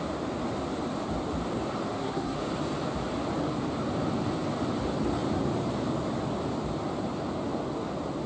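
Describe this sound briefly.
Steady rushing of ocean surf breaking on the beach, with no single wave standing out.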